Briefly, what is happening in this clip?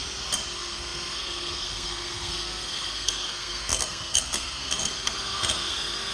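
Electric hand mixer running steadily, its beaters creaming a cup of butter in a glass bowl.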